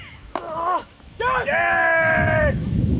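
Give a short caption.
Beach tennis rally ending.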